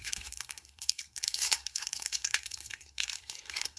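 Thick foil booster-pack wrapper crinkling and crackling in the hands as it is twisted and pulled at to tear it open; the wrapper resists and does not open.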